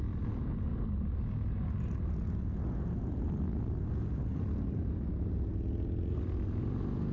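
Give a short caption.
Wind buffeting a handlebar-mounted camera on a moving motorcycle, over the steady low drone of motorcycle engines riding in a group. In the later half the engine note rises and falls a little as the bikes change speed.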